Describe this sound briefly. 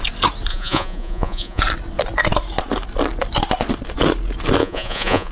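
Clear ice cubes being bitten and crunched between the teeth, picked up close by a clip-on microphone: a rapid, continuous run of sharp cracks.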